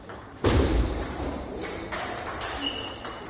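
Table tennis rally: the ball clicks sharply off the bats and table, with one heavy thud about half a second in.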